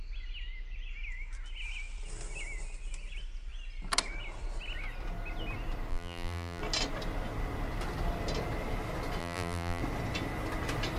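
A small electric motor driving a miniature DIY tractor's disc harrow starts with a click about four seconds in, as the wire is connected, then runs steadily with a thin whine while the rotating discs churn through sand. Faint bird chirps are heard before the motor starts.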